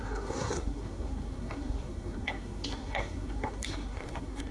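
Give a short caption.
Close-up eating sounds of a person chewing noodles.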